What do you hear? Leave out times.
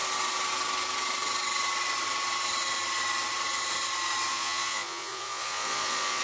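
Electric drill running a sanding disc at steady high speed, with a whine. Its pitch dips briefly again and again as a wooden stick is pressed against the disc and sanded to a point, loading the motor.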